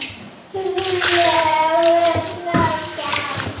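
Warm water poured from a bowl onto flour in a steel mixing bowl, running for about two seconds, with a knock near the end.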